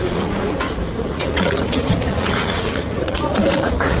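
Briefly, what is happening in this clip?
Chunks of ice dropped by hand into a steel cylinder, knocking against the metal and the ice inside.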